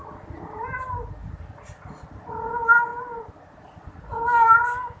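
Domestic cat meowing four times: a short, faint meow about half a second in, then three longer, louder meows a second or two apart.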